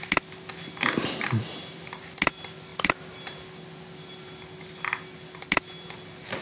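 Sharp single clicks of a computer mouse, irregularly spaced, four of them loud and a few fainter, over a low steady electrical hum.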